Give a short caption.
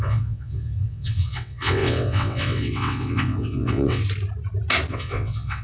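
Scattered light clicks and ticks of small screws, an Allen key and plastic parts being handled as the base pad of a Black & Decker detail sander is unscrewed and lifted off.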